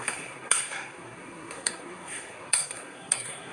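Metal spoon stirring a moist chopped pickle in a bowl, with soft squelching and a sharp clink against the bowl's side every half second or so.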